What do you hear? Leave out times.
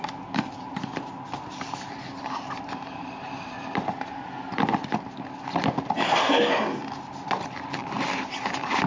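Hands handling a thermostat's plastic trim plate and mounting parts.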